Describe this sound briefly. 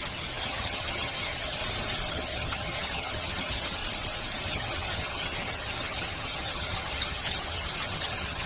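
Chives pakoras frying in a little hot oil in a steel kadai: a steady sizzle with many fine crackles.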